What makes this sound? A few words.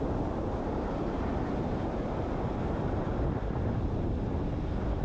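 wind and surf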